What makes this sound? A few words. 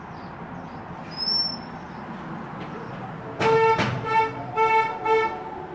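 horn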